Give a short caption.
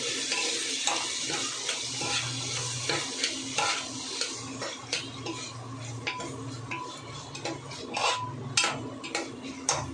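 Steel spoon clinking and scraping against an aluminium pressure cooker as tomatoes, spices and diced potatoes are stirred in hot oil.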